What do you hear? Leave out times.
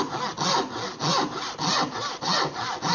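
Japanese-style pull saw cutting a starter kerf into a wooden miter box fence.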